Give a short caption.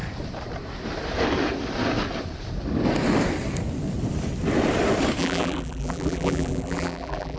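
Wind buffeting an action-camera microphone during a fast descent on a snowboard.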